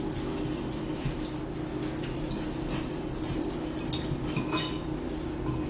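Metal fork clinking and scraping against a ceramic bowl of pasta, with close-up eating sounds: many small irregular clicks and a few brief ringing clinks over a low steady hum.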